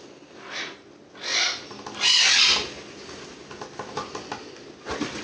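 A young parrot giving harsh, raspy calls, about four of them, the loudest a little after two seconds in, followed by faint rustling.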